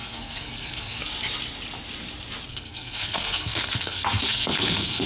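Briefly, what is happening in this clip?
A cat scrambling through a decorated Christmas tree.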